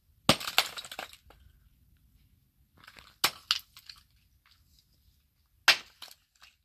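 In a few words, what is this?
pickaxe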